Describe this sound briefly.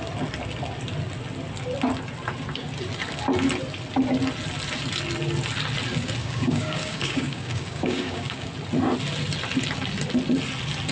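Egg, onion and tomato sizzling as they fry in a non-stick pan, with a wooden spatula knocking and scraping against the pan as the mixture is stirred at irregular intervals.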